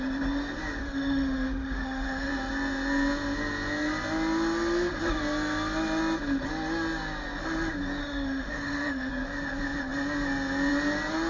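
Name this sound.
car engine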